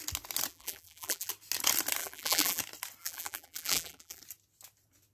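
Foil trading-card pack wrapper crinkling as it is torn open and peeled back by hand; the crinkling stops about four and a half seconds in.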